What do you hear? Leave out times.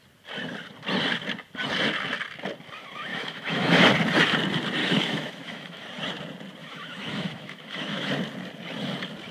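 HPI Savage Flux electric RC monster truck running on a 6S LiPo battery, driven over grass and gravel.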